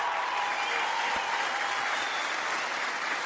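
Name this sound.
audience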